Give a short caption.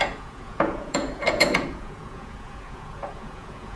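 Two open-end wrenches clicking against a steel air coupler plug and each other while it is tightened into its threads in short squeezes, the wrench lifted off and reset between them: about ten light, scattered metal clicks.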